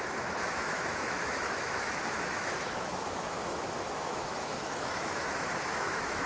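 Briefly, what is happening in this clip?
Mountain creek running over rocks and small cascades.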